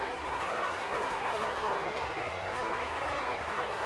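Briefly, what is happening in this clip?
Big Thunder Mountain Railroad mine-train roller coaster running along its track, heard from on board: a loud, steady rumble and clatter of the train's wheels on the rails.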